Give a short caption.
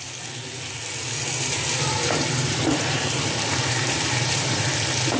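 Pot of masala with potatoes and peas sizzling on a gas burner after a little water has gone in.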